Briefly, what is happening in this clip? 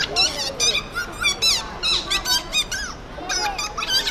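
Rapid, high-pitched squeaky chirps and squeals from a street clown's comic noise-making, coming in quick bursts of sliding squeaks with short breaks.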